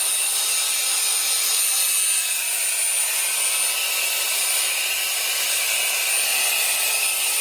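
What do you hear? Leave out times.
Baseus A3 cordless car vacuum running in blower mode, blowing dust out of a computer case.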